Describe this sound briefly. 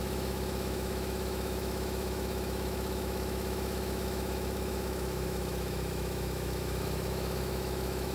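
1965 generator engine running steadily at a constant speed on compressed hydrogen and oxyhydrogen (HHO) gas.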